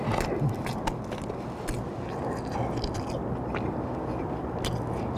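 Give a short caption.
A person chewing crispy fried chicken.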